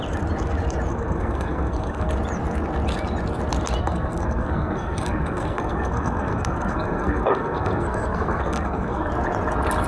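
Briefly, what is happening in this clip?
An Alexandrine parakeet feeding at a window-sill feeder.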